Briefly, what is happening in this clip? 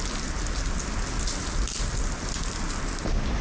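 Outdoor ambience with a steady hiss and scattered light ticks.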